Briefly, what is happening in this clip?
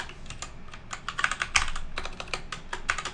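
Typing on a computer keyboard: quick runs of key clicks with brief pauses between them.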